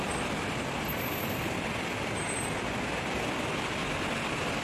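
Steady city road traffic noise, an even rush of buses and cars, with no single vehicle standing out.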